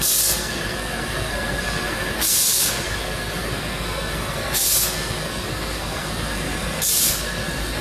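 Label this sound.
powder coating booth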